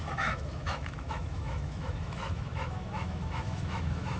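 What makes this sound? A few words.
dog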